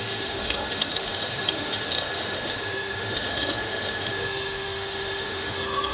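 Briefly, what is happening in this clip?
Coppersmith barbet pecking at a tree branch beside a nest hole: clusters of light, quick taps on wood. Short high downward chirps from other birds sound several times, over a steady high insect hum.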